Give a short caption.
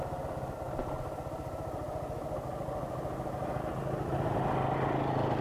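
Motorcycle engine running while riding, its pitch stepping up and down with throttle and gear changes.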